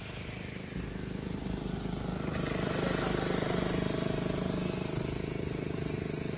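A concrete pump's diesel engine running steadily with an even, rapid pulse. It grows louder from about half a second in.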